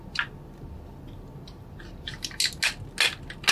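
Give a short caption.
Sharp clicks and taps from the joints and armour pieces of a Hot Toys sixth-scale die-cast War Machine Mark IV action figure as it is handled and posed.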